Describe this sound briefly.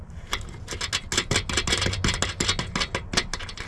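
Small metal clicks, clinks and scrapes of a bolt, nut and aluminium Z mounting bracket being handled and fitted by hand against a solar panel's aluminium frame.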